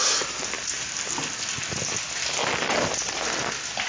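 Steady fine crackling sizzle of onions frying in butter in a hot skillet, with a short louder hiss at the start.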